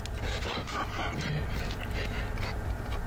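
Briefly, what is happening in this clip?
Fast-forwarded bench-work sounds from soldering wires onto an amplifier's power-supply board: irregular short clicks and knocks from tools and handling, coming quickly one after another.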